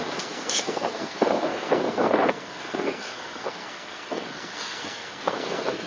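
Freight train of autorack cars rolling past close by: steel wheels on the rails making a steady rumble broken by irregular clanks, louder for the first two and a half seconds, then easing off.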